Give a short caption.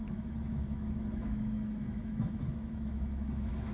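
Dennis Eagle refuse collection lorry running stationary with a steady low hum and rumble, while bins are emptied at the rear. Occasional short knocks and clunks sound over it.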